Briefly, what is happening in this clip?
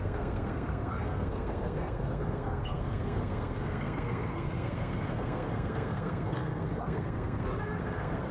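Street traffic, mostly motorbikes, running steadily close by, with indistinct voices in the background.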